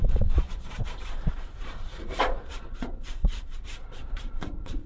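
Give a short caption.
A small brush scrubbing and dabbing rust cure onto the welded steel floor seams of a classic Mini, in quick, repeated scratchy strokes with a few heavier knocks.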